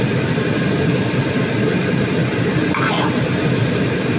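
Steady low background hum with no distinct tone, and a single short clink about three seconds in.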